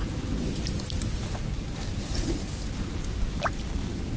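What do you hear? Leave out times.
Lake water sloshing and dripping around a landing net held in the margin as a carp swims out of it on release, over a steady low rumble, with a few sharp drips.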